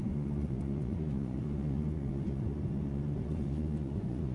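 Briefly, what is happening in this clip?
Steady low drone inside a jet airliner's cabin in flight: engine and airflow noise heard from a window seat.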